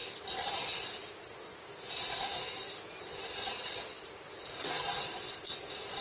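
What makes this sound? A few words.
marbles in can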